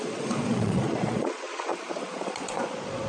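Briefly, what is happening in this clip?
Outdoor ambience with a low rumble of wind on the microphone that cuts in and out abruptly, over a thin steady hiss, with a couple of faint high chirps.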